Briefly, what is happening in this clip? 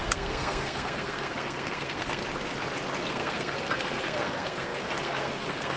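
Battered chicken pieces frying in a deep fryer of hot oil: a steady sizzle.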